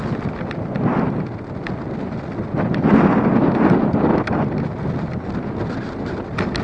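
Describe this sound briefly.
Wind gusting on the microphone of a camera riding on a moving electric scooter, a loud, uneven rumble that rises and falls.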